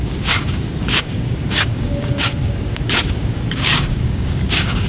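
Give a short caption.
Plastic toy shovels scraping and scooping dry, clumpy dirt: many short, irregular scrapes and crunches of soil clods.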